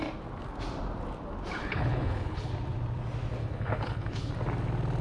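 A single thump, then about two seconds in a motorcycle engine starts and runs at a steady low idle.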